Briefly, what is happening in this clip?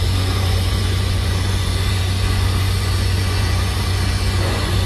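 TIG welding arc on carbon steel pipe: a steady low hum with an even hiss over it.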